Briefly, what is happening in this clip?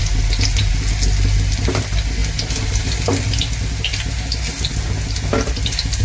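Besan and soya fritters deep-frying in hot oil in a steel kadhai: a steady hiss with fine crackling. A perforated metal slotted spoon clinks against the pan a few times as the fritters are lifted out.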